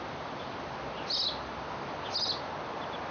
Ulflingen, Luxemburg - Nature path Cornelys Millen, bird listenining station
Auf den Naturpfad Cornelys Millen, in einer Holzhütte, die hier für Wanderer eingerichtet wurde, die sich die Zeit nehmen den Vogelstimmen auf und um den nahen Teich zu lauschen.
On the nature path Cornelys Millen, inside a wooden hut, that has been constructed for walkers that take the time here to listen to the birds at and around the nearby pond.
Luxembourg, 6 August 2012, ~17:00